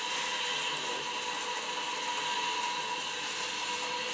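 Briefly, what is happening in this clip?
Electric motor of a pulley-driven donkey water pump running steadily, with a constant whine over a mechanical hiss.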